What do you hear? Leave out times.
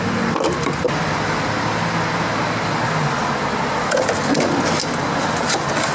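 Scissors snipping through a thin plastic 2-litre pop bottle: a long run of sharp snips and crackles of the plastic, with a steady hum underneath.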